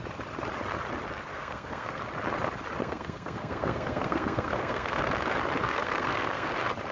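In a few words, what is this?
wind noise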